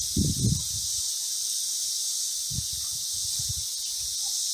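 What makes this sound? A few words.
insects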